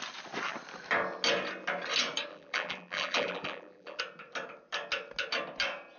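Cordless DeWalt 20V XR impact wrench running and hammering in uneven bursts, loosening a bolt on the lift post's end bracket. The hammering starts about a second in.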